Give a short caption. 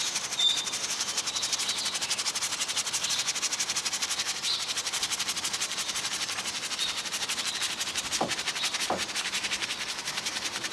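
A soft detailing brush scrubbing grime and moss out of a car's window rubber seals: a light scratchy hiss with scattered small clicks and taps.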